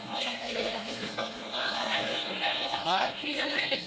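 Crowd chatter: several young people talking over one another in a room, no single voice standing out.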